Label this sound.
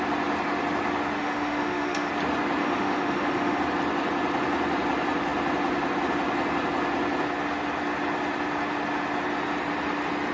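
turret lathe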